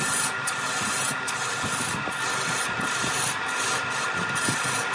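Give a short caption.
Wood lathe running with a tool or abrasive held against the spinning wood: a steady rasping hiss broken by many short breaks where the contact lifts off.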